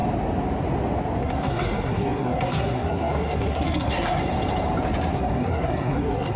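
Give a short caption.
Weight-stack exercise machine in use: a steady rumble with a faint hum, and a few light metallic clinks now and then.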